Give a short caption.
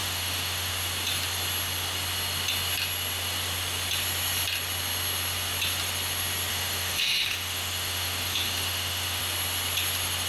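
An opened computer hard drive spinning its aluminium platter under power: a steady high-pitched whine over a low hum.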